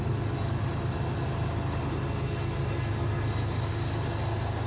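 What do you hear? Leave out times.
Train running past: a steady loud low rumble with a few faint held tones above it.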